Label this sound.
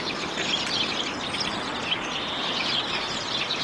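songbirds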